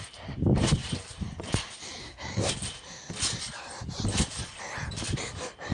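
Child bouncing on a garden trampoline: the mat gives a dull thump with each bounce, a little under a second apart.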